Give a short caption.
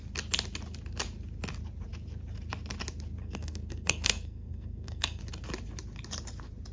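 A chinchilla chewing a crisp loquat leaf: rapid, irregular crunches and crackles that come in clusters.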